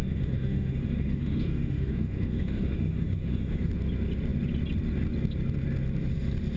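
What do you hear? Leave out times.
Small vehicle engine running.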